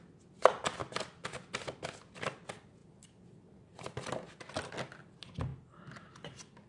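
A deck of tarot cards being hand-shuffled: quick runs of card flicks and slaps in several bursts, with a short pause around the middle. A soft knock near the end as the deck is squared on the table.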